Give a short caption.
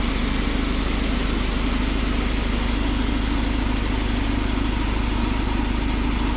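Caterpillar D11 bulldozer's diesel engine running steadily and loudly as the blade pushes a load of ripped soil and sandstone.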